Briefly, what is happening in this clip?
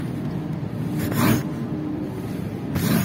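Marker tip scratching across paper in short strokes.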